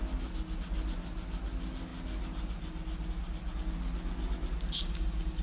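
Steady low background hum, with a short high-pitched chirp about five seconds in.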